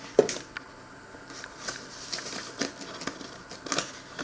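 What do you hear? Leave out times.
A few light knocks of kitchen items being handled and set down.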